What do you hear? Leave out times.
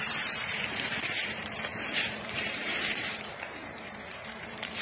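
Dry leaf litter and pine needles crunching and rustling irregularly under footsteps and a hand searching through them.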